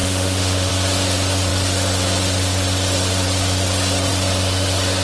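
Steady low drone of running machinery aboard a tugboat: a deep, unchanging hum with fainter overtones above it and a hiss on top.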